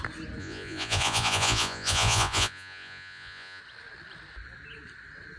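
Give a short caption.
Two spells of rapid, dense clicking.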